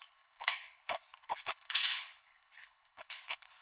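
Small metal clicks and clinks from handling a switched-off mini die grinder while its bit is being changed: a sharp click about two-thirds of a second in, a louder short clatter near the middle, and a few lighter ticks near the end.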